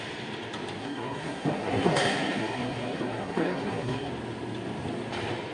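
Linde T20 electric pallet truck driving across a wet factory floor: steady motor hum and rolling rumble, louder from about one and a half seconds in, with a brief high squeal soon after.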